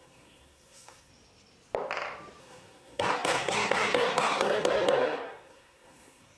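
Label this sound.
hammer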